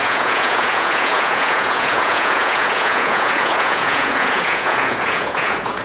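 Audience applauding, steady and dense, then tapering off over the last second or so.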